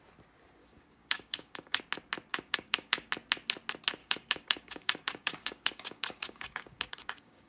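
Obsidian biface edge being abraded with a small hammerstone: a fast, even run of sharp glassy scrapes with a high ringing tone, about seven a second. It starts about a second in and lasts about six seconds.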